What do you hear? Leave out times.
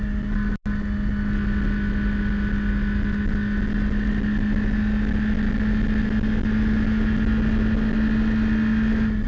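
Citroën Saxo race car's four-cylinder engine heard from inside the cockpit, held at a steady high pitch near 6,600 rpm in fifth gear.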